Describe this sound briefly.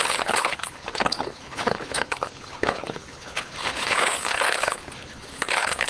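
Loose dark granular material poured from a paper sack into a woven bamboo basket.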